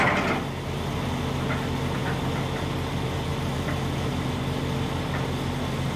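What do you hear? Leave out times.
Volvo excavator's diesel engine running steadily under load while its bucket and thumb tear into a wood-framed house.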